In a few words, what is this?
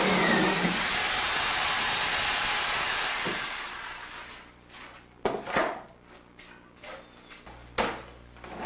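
knocking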